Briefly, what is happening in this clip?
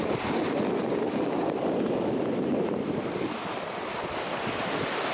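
Wind buffeting the microphone and sea water rushing along the hull of a sailing yacht under way, the noise swelling and easing with the gusts and waves.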